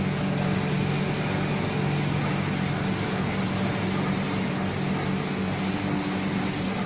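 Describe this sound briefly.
Heidelberg SM 74 two-colour sheetfed offset press running.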